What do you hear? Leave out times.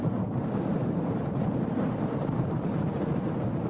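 Strong gusty wind buffeting the microphone, a steady rushing noise.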